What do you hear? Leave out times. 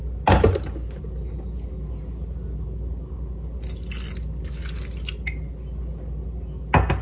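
Ninja Professional Kitchen System motor base driving the dough blade through flour, oil and salt in the processor bowl.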